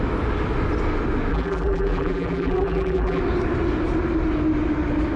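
Ezh3 metro train heard from inside the car as it slows into a station: a steady rumble of wheels and running gear, with a whine that falls in pitch through the second half as the train brakes.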